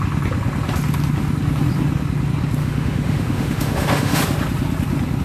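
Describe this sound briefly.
Motorcycle engine running steadily.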